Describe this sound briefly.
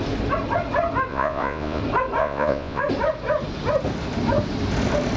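Passenger train rolling along jointed track, heard from the rear of the train.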